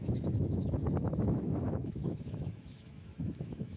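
Wind buffeting the microphone: a loud, gusty low rumble that eases after about two seconds.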